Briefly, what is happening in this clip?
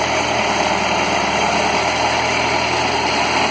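Portable band sawmill's engine running steadily at a constant speed.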